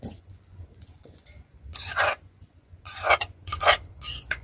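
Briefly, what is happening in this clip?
A spoon scraping papaya salad out of a mortar onto a metal tray.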